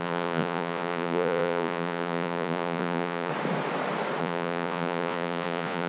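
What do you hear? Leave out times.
River rapids rushing steadily over shallow rocks.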